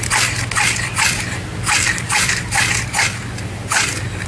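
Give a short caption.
Knife blade shaving thin curls off a dry wooden stick to make a feather stick.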